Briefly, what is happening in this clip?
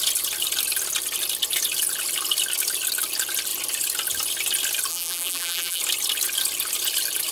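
Aquarium water trickling and dripping steadily, with a fine crackle of many small drips and splashes.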